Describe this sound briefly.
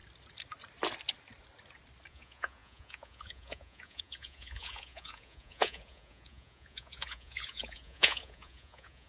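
Hands squelching and scooping through soft wet mud, faint: scattered wet smacks and clicks with short sloshing stretches, irregular throughout.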